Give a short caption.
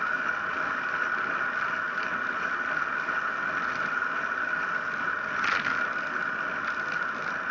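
Steady rushing wind and tyre noise from a road bike coasting fast downhill, picked up by an action camera riding on the bike, with a high steady hum in it. A handful of short sharp knocks break through.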